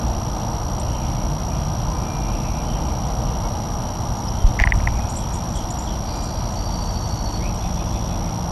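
Steady low rumble of outdoor background noise, broken about four seconds in by one brief loud knock. A few faint high peeps follow.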